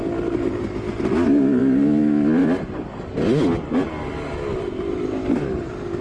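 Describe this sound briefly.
Yamaha YZ250 two-stroke motocross engine under way, heard close from the rider's helmet. It revs up and falls back over and over as the throttle is opened and shut.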